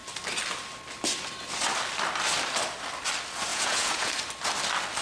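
Irregular shuffling footsteps and fabric rustling as people move about close by, a dozen or so soft scuffs over a few seconds.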